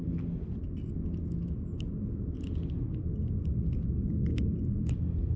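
Close handling noise of hands unhooking a small crappie: a scatter of sharp little clicks and crackles, several between about two and five seconds in, as a soft-plastic jig is worked free of the fish's mouth, over a steady low rumble.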